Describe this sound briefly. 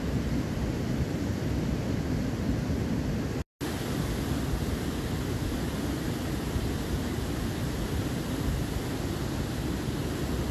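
The Navisence mountain river in flood: a muddy, sediment-laden torrent rushing steadily, its noise heaviest in the low range.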